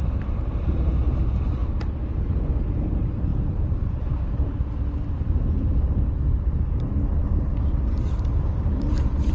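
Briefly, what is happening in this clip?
Wind buffeting the microphone, a steady low rumble, with a couple of faint clicks.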